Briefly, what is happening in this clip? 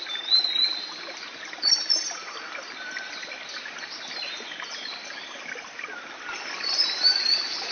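Running water, a steady stream-like rush.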